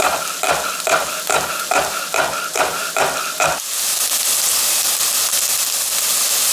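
A chef's knife chopping garlic on a bamboo cutting board, about ten even strokes at roughly two and a half a second. About three and a half seconds in, this gives way to a steady sizzle of sliced onions frying in oil in a pan.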